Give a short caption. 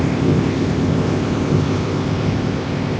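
Ocean surf breaking on a sandy beach: a steady wash of waves swelling and easing, with wind on the microphone adding a low rumble.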